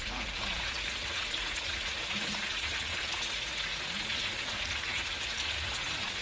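Chicken pieces deep-frying in hot oil in a wok: a steady sizzle with small crackles and pops throughout.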